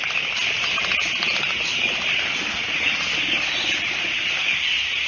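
A house full of young broiler chicks cheeping all at once: a dense, steady, high chorus without a break.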